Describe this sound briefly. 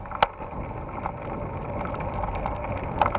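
Mountain bike rolling over a dirt forest trail: a steady rumble of tyres and wind on the microphone.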